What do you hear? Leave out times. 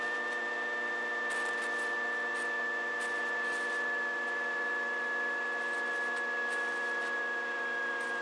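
Mooney M20J 201's four-cylinder Lycoming engine and propeller running during the landing, a steady hum with a high whine.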